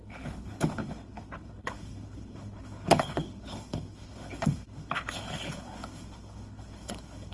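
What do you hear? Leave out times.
Hand wire stripper cutting and stripping insulation from trolling-motor power wires.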